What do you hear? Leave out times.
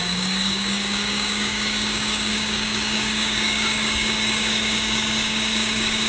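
Stand mixer with a wire balloon whisk beating eggs in a stainless-steel bowl.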